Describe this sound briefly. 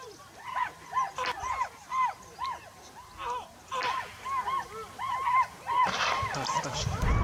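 A pack of hunting dogs baying over and over at a wild boar.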